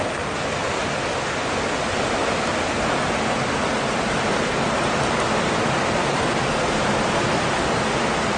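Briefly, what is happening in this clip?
Steady rush of water flowing through a stone irrigation channel and its sluice gate.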